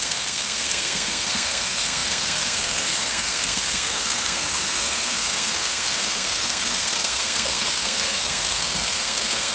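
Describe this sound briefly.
Small spring-fed waterfall trickling down a rock face into a shallow pool and stream.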